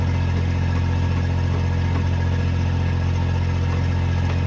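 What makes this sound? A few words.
excavator engine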